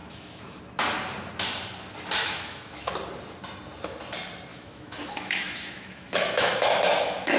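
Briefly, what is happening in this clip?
Irregular sharp knocks, taps and clicks with a short ring, as plastic cable trunking is pressed and fitted against the wall.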